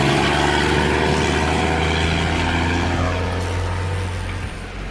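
A large road vehicle passing close by, its engine drone steady at first, then dipping slightly in pitch and fading about four and a half seconds in.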